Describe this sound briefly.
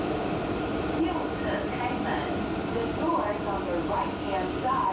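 Taichung MRT Green Line metro train running steadily along the track, heard from inside the car: a continuous rumble of wheels on rails with a faint motor whine.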